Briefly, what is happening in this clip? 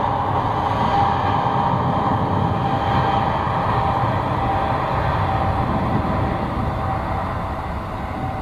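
Boeing 777-200ER's GE90 turbofan engines at takeoff thrust during the takeoff roll.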